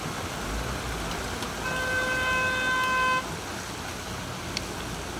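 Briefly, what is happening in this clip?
A large batch of breaded chicken deep-frying in a wide steel tray of oil, sizzling steadily, with a metal spatula clinking against the pan a few times as the pieces are turned.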